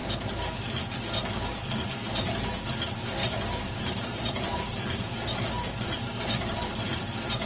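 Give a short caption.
Meccano model of a twin-cylinder steam engine running: a steady mechanical whirr with a regular clatter of its metal parts, gears and linkages.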